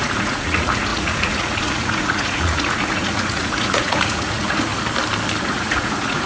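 Thin fish curry simmering in an aluminium pan: a steady bubbling hiss with scattered small pops.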